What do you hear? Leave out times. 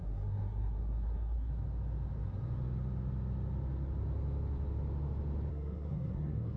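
Semi truck's diesel engine running steadily as the grain truck drives along a gravel road.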